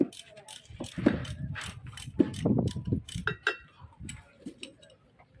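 Socket ratchet wrench clicking in uneven runs as a bolt on a truck air dryer's housing is turned, with light knocks and clinks of the metal tools. The clicking is denser in the first half and thins to scattered ticks near the end.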